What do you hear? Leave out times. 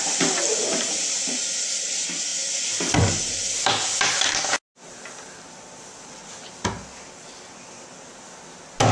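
Metal fork and plastic bottle cap clattering on a wooden table as they are handled.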